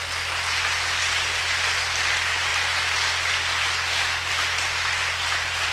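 Church congregation clapping their hands together in steady, sustained applause as a clap offering, with a faint low steady hum underneath.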